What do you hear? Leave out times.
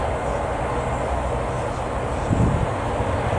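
Jet airliner's engines rumbling and growing steadily louder as the aircraft approaches.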